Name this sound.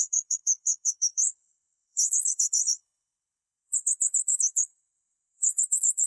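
chirping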